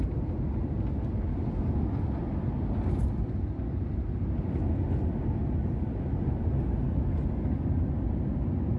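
Steady engine and tyre noise of a car driving at road speed, heard from inside the cabin.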